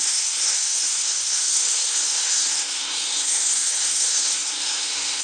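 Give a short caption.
Cordless rotary tool running with its small wheel pressed against a solder patch on a stainless-steel muffler, smoothing it down: a steady motor whine under a loud grinding hiss. The hiss drops out briefly several times as the wheel comes off the metal.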